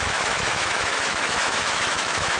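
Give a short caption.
Strings of firecrackers exploding in a dense, rapid, unbroken crackle of bangs.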